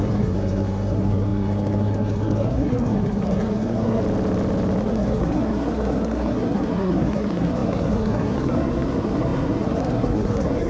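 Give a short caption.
Scania V8 truck engine running continuously under load. Its pitch climbs and drops back several times, as when a truck goes up through the gears.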